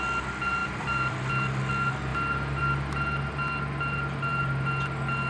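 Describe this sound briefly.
Engines of intermodal yard equipment running steadily under a container gantry crane, with a steady high-pitched tone over them.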